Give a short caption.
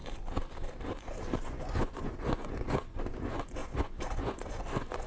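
Crushed ice crunched and chewed in quick, continuous bites close to the microphone, with a metal spoon scraping in a stainless steel pot now and then.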